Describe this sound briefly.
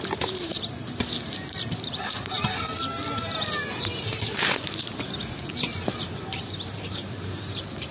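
Light crackling and rustling of a cast net and dry grass being handled, a scatter of short clicks throughout.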